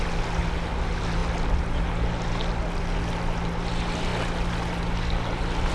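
Mercury 40 outboard motor running steadily at low speed, a constant low hum over a rushing of water and wind.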